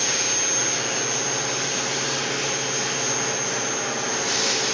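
A machine running steadily: an even whirring noise with a constant high-pitched whine over a low hum.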